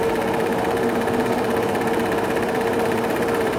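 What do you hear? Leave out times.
Cine film projector running: a steady mechanical whirr with a constant pitched hum.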